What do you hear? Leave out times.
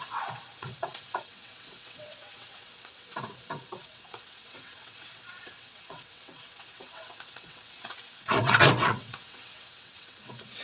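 Fresh spinach wilting in a frying pan, sizzling softly while a wooden spoon stirs it, with scattered taps and scrapes of the spoon on the pan.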